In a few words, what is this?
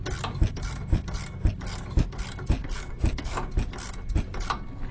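ratchet wrench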